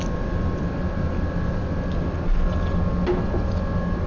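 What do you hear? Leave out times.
Steady hum and low rumble of a kitchen fan or ventilation.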